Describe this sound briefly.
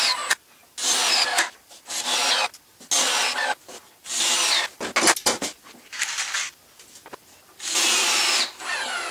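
Cordless drill-driver driving 2-inch Torx screws through the top into the frame, in a string of about ten short bursts.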